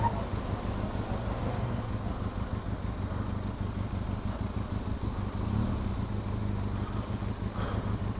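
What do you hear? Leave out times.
Benelli TRK 502X's 500 cc parallel-twin engine idling steadily in stopped traffic.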